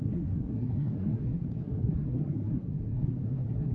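Steady cabin noise of an Airbus A330-300 climbing after takeoff: its Rolls-Royce Trent 700 engines running at climb power and air rushing past the fuselage, heard from inside the passenger cabin as a deep, even rumble.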